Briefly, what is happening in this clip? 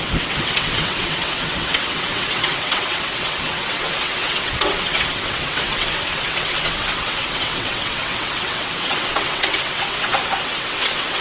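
Steady rain pattering down.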